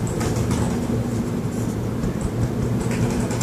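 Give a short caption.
Fingers scratching through a female cat's fur, a soft, repeated rasping.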